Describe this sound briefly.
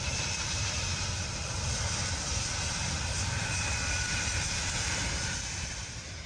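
Airbus A400M Atlas's four turboprop engines and eight-bladed propellers as the aircraft rolls past close by on the ground.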